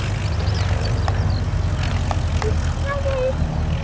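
Light single-engine propeller aerobatic aircraft running, a steady low drone, with a few sharp clicks and short high chirps over it.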